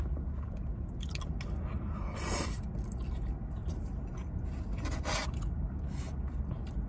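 A person chewing a mouthful of noodles and pork close to the microphone: wet mouth and chewing sounds, with a few louder bites.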